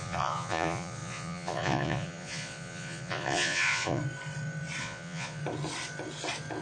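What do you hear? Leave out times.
Wooden spatula stirring and scraping a dry, crumbly roasted-chickpea panjeri mixture in a non-stick wok, in repeated short scrapes, over a steady low hum.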